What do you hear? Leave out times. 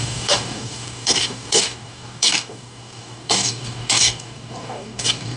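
Metal spatula scraping and knocking against an aluminium wok as ground pork with mushrooms and red bell pepper is stirred, over a soft sizzle of frying.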